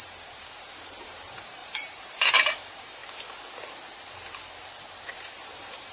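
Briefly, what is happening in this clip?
Steady high-pitched drone of insects.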